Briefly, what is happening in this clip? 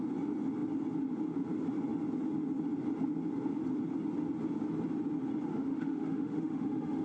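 Steady, loud machine drone running without a break.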